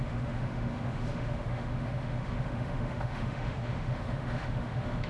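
Steady low hum with evenly stacked tones, with faint chewing of French fries and a light rustle from the paper fry carton over it.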